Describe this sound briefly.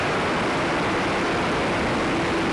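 Engine and propeller of a T-28 airplane in flight, heard from a camera mounted under its belly: a loud, steady rush of engine, propeller and wind noise.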